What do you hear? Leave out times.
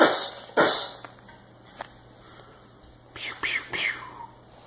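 A young child's voice making a string of short, breathy vocal bursts.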